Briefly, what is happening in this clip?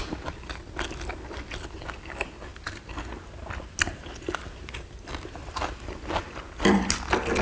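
Two people chewing and crunching on a Korean home meal of rice, stew and side dishes, close to the microphone, with frequent short clicks of chopsticks and spoons against ceramic bowls.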